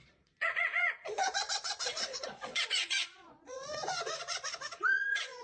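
A baby laughing hard in quick, rhythmic bursts of high-pitched belly laughter. A loud rushing sound comes in at the very end.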